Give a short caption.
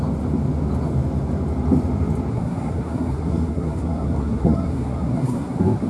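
A South Western Railway Class 450 electric multiple unit running at speed, heard from inside the passenger carriage: a steady low rumble of wheels on track with a few brief clicks.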